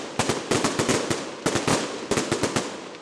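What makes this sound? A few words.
firecrackers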